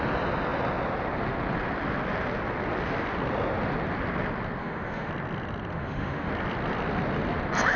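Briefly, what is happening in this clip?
Wind rushing over the onboard microphone of a HobbyKing Bixler 1.1 RC foam plane gliding with its brushless outrunner motor throttled back.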